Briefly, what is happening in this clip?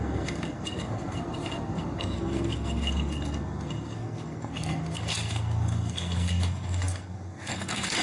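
Metal engine parts clinking and scraping as rocker-arm pieces are handled and fitted into a motorcycle cylinder head.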